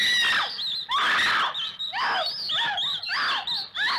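A woman screaming, a run of about six shrill screams in quick succession.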